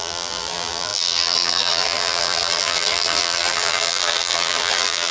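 A batter-coated cauliflower floret is dropped into hot oil in a kadhai for deep-frying. The oil starts sizzling suddenly about a second in and keeps up a steady bubbling sizzle.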